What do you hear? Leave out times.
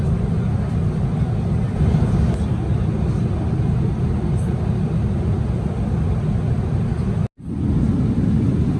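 Steady low rumble of an Airbus A380's cabin noise in flight.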